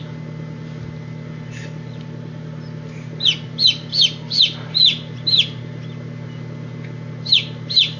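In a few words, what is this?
chick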